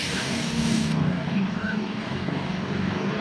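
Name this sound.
cordless drill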